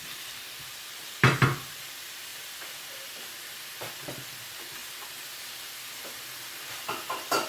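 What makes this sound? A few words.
frying pan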